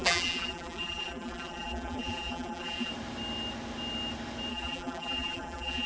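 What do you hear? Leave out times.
Steady hum of a Polar 76EM guillotine paper cutter's motor running.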